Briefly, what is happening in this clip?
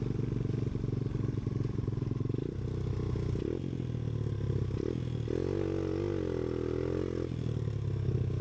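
Enduro dirt bike engine running under way, revving up and down again and again as it is ridden, heard muffled.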